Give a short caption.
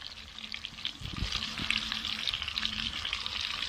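Stuffed tinda gourds sizzling as they fry in hot ghee over a low flame.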